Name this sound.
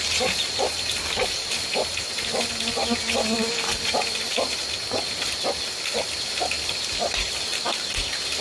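tool strikes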